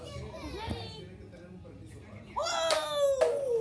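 A child's long, loud drawn-out exclamation about two-thirds of the way in, its pitch sliding steadily downward, with a single sharp knock partway through it. Before it, only faint voices.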